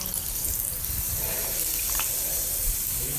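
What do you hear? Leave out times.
Bath bomb fizzing faintly in water, with light sloshing, drips and small splashes as a hand moves it through the water.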